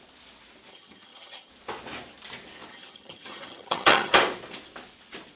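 Rummaging and clatter broken by sharp knocks and bangs: one a little before two seconds in, then two loud ones in quick succession just after four seconds.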